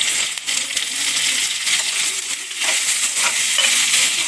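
Onion slices and moringa drumstick pieces sizzling in hot oil in a pan, a steady hiss. From about three seconds in, a metal spatula scrapes and clinks against the pan as they are stirred.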